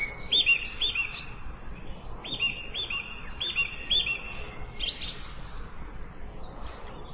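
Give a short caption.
Several songbirds singing at once.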